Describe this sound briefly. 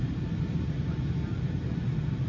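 Boeing 757-200 cabin noise heard from a window seat over the wing during the descent: a loud, steady low rumble of engines and airflow.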